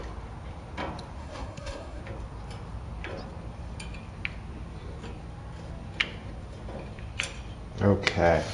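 Scattered light metallic clicks and clinks of an Allen wrench working a screw on a steel firebox door frame while the door glass is lined up and the screw tightened, about seven separate ticks, two sharper ones near the end.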